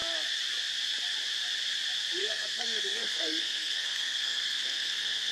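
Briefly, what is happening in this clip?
Steady, high-pitched drone of a chorus of insects, even and unbroken throughout, with faint indistinct voice-like sounds low underneath.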